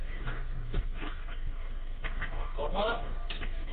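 A person's voice calling out briefly, a short distant call about three seconds in, over a steady low mains hum on the security camera's audio. A couple of sharp clicks also sound, one about a second in and another just after the call.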